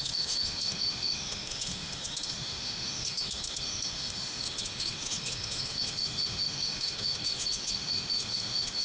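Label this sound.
cricket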